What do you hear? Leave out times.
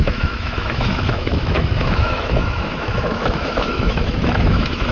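YT Capra mountain bike descending a dirt forest trail, heard from a camera mounted on the bike: tyres rolling over dirt and roots, the frame and parts rattling over bumps, and wind on the microphone. A high buzz comes and goes throughout.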